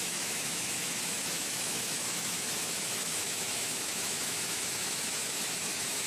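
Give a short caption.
Waterfall pouring over rocks into a pool, a loud, steady, even rush of falling water.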